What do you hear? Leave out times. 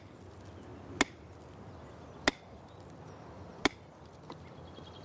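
Heavy hammer striking iron wedges driven between slips (feathers) in holes drilled in the rock, the old way of splitting stone.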